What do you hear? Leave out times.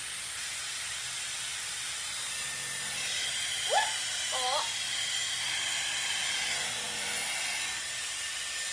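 Handheld hot-air hair styler running while curling hair, a constant airy hiss with a thin, steady motor whine.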